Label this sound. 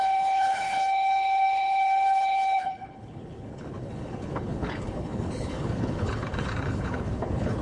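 steam locomotive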